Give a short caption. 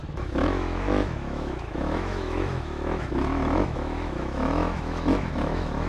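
Dirt bike engine running at low revs over a rough trail, with scattered knocks and rattles from the bike.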